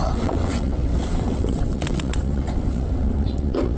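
A few light clicks and a knock as items on a hospital meal tray are handled, over a steady low hum of room noise.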